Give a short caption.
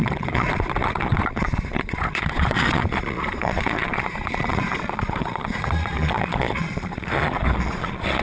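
Muffled underwater sound heard through a camera housing: a low gurgling, like scuba bubbles, with scattered knocks and clicks throughout.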